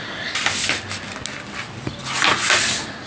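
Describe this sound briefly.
White printer paper rustling and crinkling as it is folded, creased and slid by hand over a wooden table, in short scattered scrapes.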